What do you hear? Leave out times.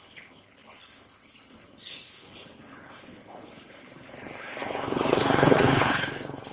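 Birds chirping and twittering steadily in the background.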